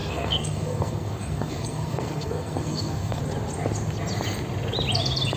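Footsteps on a dirt road at a steady walking pace, a little under two steps a second, with a bird singing a short falling phrase of high notes near the start and again near the end.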